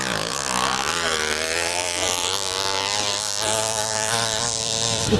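Motocross motorcycle engine running, its pitch rising and falling as it is revved.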